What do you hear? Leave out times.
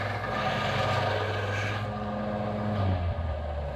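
Benchtop belt-and-disc sander running, with a metal bar-stock part pressed against the disc in repeated passes that make a grinding scrape.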